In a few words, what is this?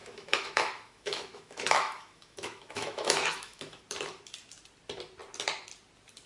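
makeup pencils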